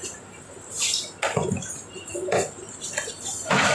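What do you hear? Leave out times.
Scattered soft knocks, taps and rustles of hands working a padded fabric seat cover and its straps onto a plastic high chair, coming irregularly with short pauses between them.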